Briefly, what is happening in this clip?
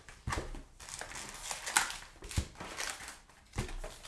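Handling sounds of a cardboard hobby box being opened and its foil card packs pulled out: light crinkling of the wrappers and several soft knocks as box and packs touch the table.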